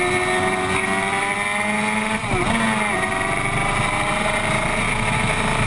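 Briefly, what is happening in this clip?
Sport motorcycle engine heard from on board on a circuit lap, its note climbing as the rider accelerates and falling back as he eases off for corners, several times over.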